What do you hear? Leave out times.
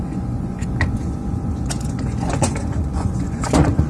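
Soldering iron and fingers working on a switch-mode power-supply circuit board during desoldering: scattered light clicks and scrapes.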